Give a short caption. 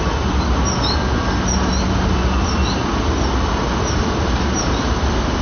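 Small birds chirping.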